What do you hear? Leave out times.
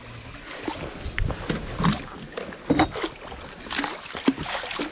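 Handling noise on a kayak while a fish is reeled in and netted.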